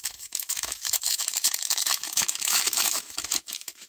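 Trading-card pack wrapper of a 2020 Panini Prizm pack being torn open and crinkled: a dense run of crackling for about three seconds that stops shortly before the end.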